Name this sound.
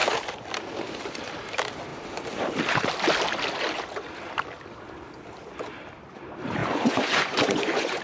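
water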